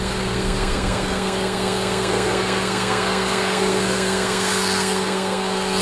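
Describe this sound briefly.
Pressure washer running steadily: the pump motor hums under the hiss of the high-pressure water jet spattering onto a mud-caked car body.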